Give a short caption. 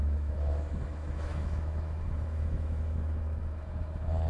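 Cabin sound of a tuned Mini Cooper R56 John Cooper Works, whose 1.6-litre turbocharged four-cylinder breathes through an Akrapovic downpipe, driving on a steady low drone with repeated hard pulls.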